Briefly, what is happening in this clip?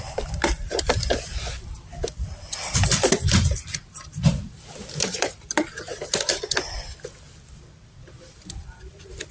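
Scattered clicks, taps and rustles of a hand handling a Kaito Voyager KA500 portable weather radio.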